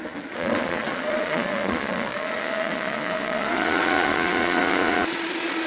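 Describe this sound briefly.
Vitamix blender motor running through frozen acai, bananas and blueberries.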